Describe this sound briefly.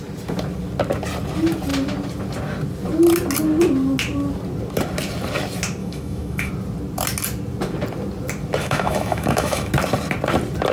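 Utensils scraping and clicking against a plastic mixing bowl as cookie dough is scooped out, in irregular clusters of sharp clicks and scrapes.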